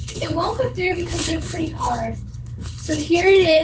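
Indistinct talking throughout, with a longer drawn-out voiced sound near the end, over a steady low hum.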